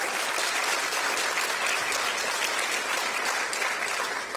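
Audience applauding: steady, dense clapping that begins to die away near the end.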